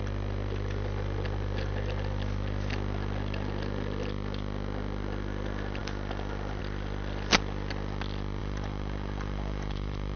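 Steady low electrical hum, with faint scattered clicks and one sharp click about seven seconds in.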